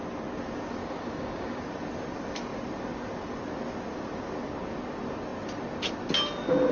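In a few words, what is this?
lift motor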